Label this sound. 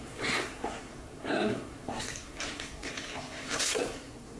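human breath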